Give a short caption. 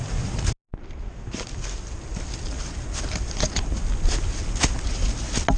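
Footsteps of a hiker on a rocky, leaf-strewn mountain trail, with a few sharp knocks scattered through it.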